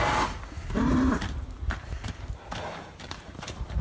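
Yearling Arabian filly's hooves striking a gravel yard as she is led on a lead line, a few sharp uneven hoofbeats. A loud short burst at the very start and a brief pitched call about a second in come before the hoofbeats.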